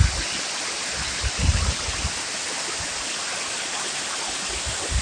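Steady rush of falling water from the Machkanda waterfall, with a few brief low thumps on the microphone.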